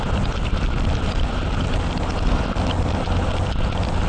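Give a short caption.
CFMoto 250NK's single-cylinder engine running under way, with heavy wind rush on a helmet microphone.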